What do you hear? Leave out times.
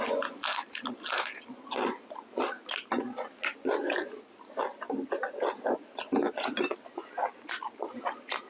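Close-miked mouth sounds of a man eating with his fingers: wet chewing and lip smacking with many sharp, irregular clicks.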